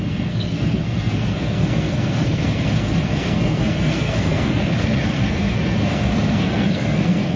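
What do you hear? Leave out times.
Older MBTA Red Line subway car running through a tunnel: a loud, steady low rumble of wheels on rail and running gear.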